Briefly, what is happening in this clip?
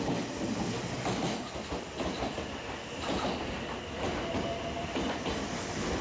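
Meitetsu 300 series electric train pulling out of the station, its traction motors whining upward in pitch as it gathers speed and its wheels clattering over the rail joints as the cars roll past and away.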